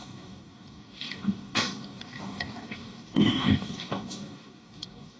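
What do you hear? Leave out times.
Scattered small clicks and knocks.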